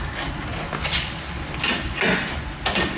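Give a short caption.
A few sharp knocks and clanks from exhaust parts and hand tools being handled and fitted under the car.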